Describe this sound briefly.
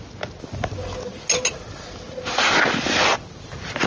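Kinetic sand being scraped, crumbled and swept by hand across a plastic tray, heard as several short scratchy rustles.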